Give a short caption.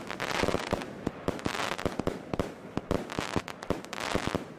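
Consumer firework battery (cake) firing a dense barrage of shots, launch bangs mixed with crackling bursts overhead.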